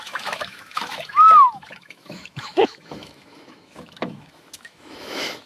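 Starter cord being wound around the flywheel pulley of a British Seagull Forty Plus outboard, with a few light knocks. About five seconds in comes one pull of the cord that turns the engine over briefly without it firing: not pulled hard enough. A short high chirp that rises then falls, about a second in, is the loudest sound.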